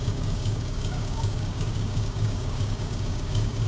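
Honda Gold Wing 1200's liquid-cooled flat-four engine, fitted with fuel injection and running steadily at idle on a stand, with faint scattered ticks over the hum. It has a minor exhaust leak that sounds annoying.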